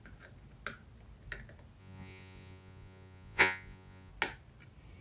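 Small, sharp clicks and ticks of a precision screwdriver and metal parts on the open iPhone 7 Plus's front camera and earpiece bracket. There are a few faint ticks, then two louder clicks under a second apart in the second half, with brief soft scraping between them.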